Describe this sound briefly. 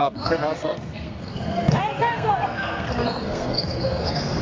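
Basketball game in a gymnasium: a basketball bouncing on the hardwood court, with spectators and players talking and calling out, all echoing in the large hall.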